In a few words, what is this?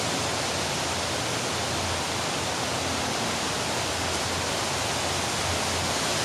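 ambient noise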